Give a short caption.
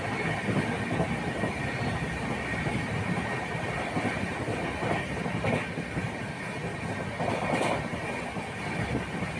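Passenger train running along the track, heard from inside the coach: a steady rumble with steady tones high up and scattered clacks of the wheels over rail joints.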